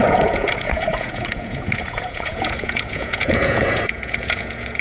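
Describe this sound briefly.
Underwater sound picked up by a submerged camera.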